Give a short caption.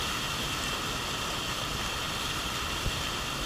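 Waterfall rushing over rocks: a faint, steady hiss that does not change.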